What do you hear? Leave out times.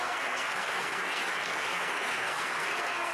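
A brief hush.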